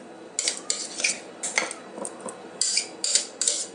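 Metal spoon scraping and clinking against a mixing bowl and a ceramic baking dish as thick cheese dip is spooned out, in short irregular strokes that come thickest about three seconds in.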